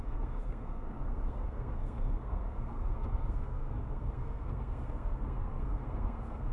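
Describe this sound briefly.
Steady road and tyre noise of a car cruising on a wet highway, heard from inside the cabin, with a low rumble and no distinct events.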